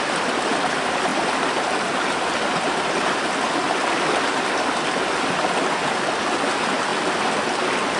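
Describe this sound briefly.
A small stream cascading over rocks into a pool: a steady, unbroken rush and splash of falling water.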